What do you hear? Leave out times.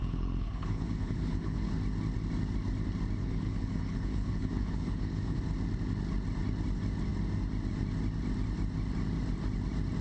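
BMW S1000RR inline-four engine idling steadily, heard close up.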